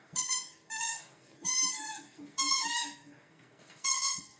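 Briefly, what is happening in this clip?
Squeaky toy football being bitten and chewed by a West Highland white terrier: short, high, shrill squeaks in quick runs of two to five, over and over with brief pauses.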